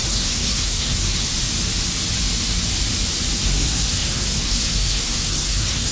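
Compressed-air paint spray gun hissing steadily with the trigger held, over the low rumble of the spray booth's ventilation.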